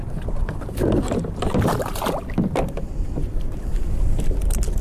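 A handful of short knocks and thumps on a fishing kayak as gear is handled aboard, over a low steady rumble.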